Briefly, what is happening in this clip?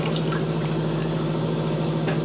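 A drunk man retching and vomiting into a toilet bowl, with liquid splashing into the water.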